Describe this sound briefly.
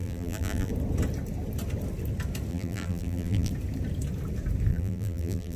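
Heavy rain falling in a thunderstorm, with thunder rumbling low.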